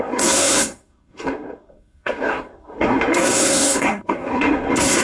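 Pair of oval 'cicada' magnets thrown so they fly together and snap against each other, each toss giving a burst of rapid rattling buzz that sounds like a cicada singing. Four or five such bursts, the loudest about half a second in, around three and a half seconds in and near the end.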